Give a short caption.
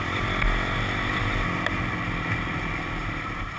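Dirt bike engine running on a trail ride, its revs rising and falling as the throttle is worked, with occasional sharp knocks.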